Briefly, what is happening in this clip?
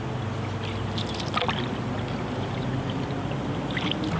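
Canoe paddling on calm water: soft trickling and dripping from the paddle strokes.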